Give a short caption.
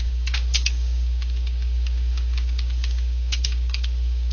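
Typing on a computer keyboard: irregular keystroke clicks, some in quick runs, over a steady low electrical hum.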